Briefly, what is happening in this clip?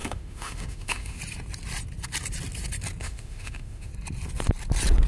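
Hands handling snake-tablet fireworks and their packet: small clicks and crinkling rustles as the tablets are set down on a stone.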